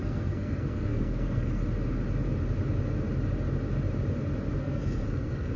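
Steady low rumble of a car on the move, heard from inside the car: tyre and engine noise while driving.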